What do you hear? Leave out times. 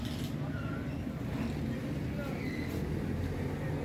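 A steady low mechanical drone runs throughout.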